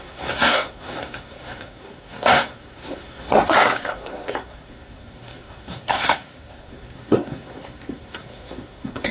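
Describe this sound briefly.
Moulding sand being scooped into a wooden moulding box and rammed down around the pattern: irregular scrapes, pours and knocks from the plastic scoop and the rammer.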